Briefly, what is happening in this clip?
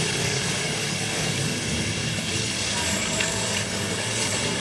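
A train running past with a steady low rumble and a high, thin wheel squeal.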